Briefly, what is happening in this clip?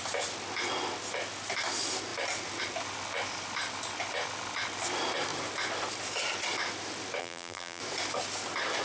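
Small tit pecking at a seed ball in a mesh net.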